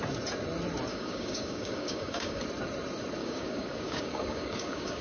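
Portable gas cassette stove burning under a lidded enameled cast-iron pot: a steady low roar of the flame, with a few light ticks and one sharper click about two seconds in.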